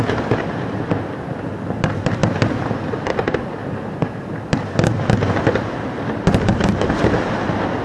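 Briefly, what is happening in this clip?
Fireworks display: a dense, continuous run of sharp bangs and crackling bursts over a low rumble. It starts suddenly just after the opening and has several louder flurries.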